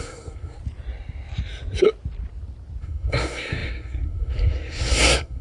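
A person breathing close to the microphone: three noisy breaths a couple of seconds apart, with one short sharp sound about one and a half seconds in.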